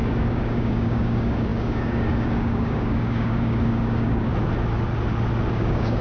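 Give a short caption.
MG Midget Mk3's four-cylinder engine running at a steady cruise, with road and wind noise; the engine note shifts slightly in pitch a few times.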